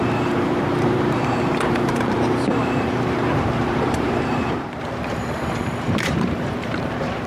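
A motorboat engine running steadily under a haze of wind and water noise, with a few sharp knocks; the engine hum drops away about five seconds in, and a louder rattle follows.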